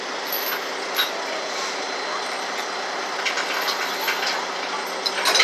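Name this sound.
tow chain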